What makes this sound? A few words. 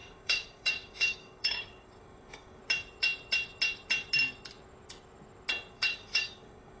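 hammer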